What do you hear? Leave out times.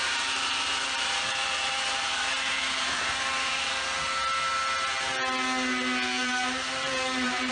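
Oscillating multi-tool running steadily with an even buzz while cutting off a protruding wood shim at the wall.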